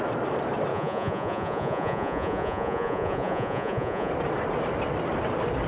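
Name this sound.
train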